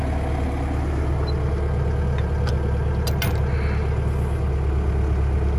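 An engine idling steadily, with a few sharp metal clinks about halfway through as a lifting chain is handled and hooked onto the steel tank's lug.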